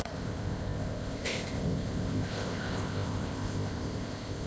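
Outdoor city-street ambience: a steady low rumble of traffic, with motor vehicles running.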